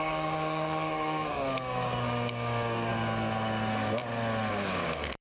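Racing scooter engine heard onboard, holding a steady high note, then dropping in pitch about one and a half seconds in as the throttle eases. The note sags further, falls again and cuts off abruptly near the end.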